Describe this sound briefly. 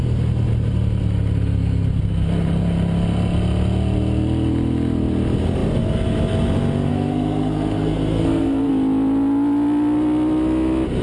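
Sport motorcycle engine heard on board at speed, the pitch climbing as it revs and dropping at each gear change or on easing off, over steady wind noise.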